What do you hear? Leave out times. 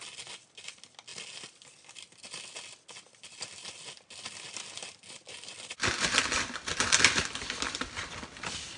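Handheld sesame grinder being twisted to crush sesame seeds into a plastic zipper bag: a dense run of small crackling clicks, mixed with the bag crinkling.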